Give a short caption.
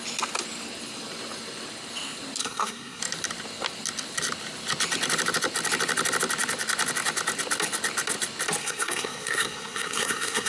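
Hand ratchet clicking in quick runs while loosening carburetor mounting nuts, with sharp metallic clinks and clanks of tools on metal in between.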